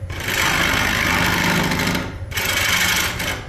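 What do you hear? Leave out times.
Wood lathe spinning an off-centre Nargusta scoop blank at speed while a hand-held turning tool cuts it: a fast, chattering cut of interrupted contact.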